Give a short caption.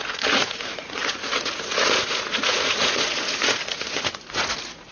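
Plastic packaging crinkling and rustling as a plastic courier mailer is handled and a metallised anti-static bag is pulled out of it.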